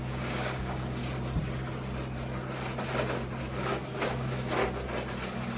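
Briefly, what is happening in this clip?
A steady low hum.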